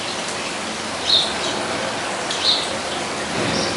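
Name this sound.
bird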